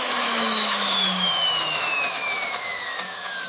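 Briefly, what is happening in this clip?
Milwaukee metal-cutting chop saw motor and wheel winding down after a brief trigger pull, a whine falling steadily in pitch and fading. The repaired trigger switch now shuts the saw off when released.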